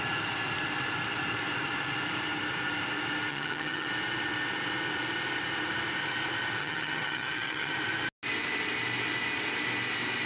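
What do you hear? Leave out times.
Electric food processor motor running at speed, its blade mincing raw chicken with garlic and onion.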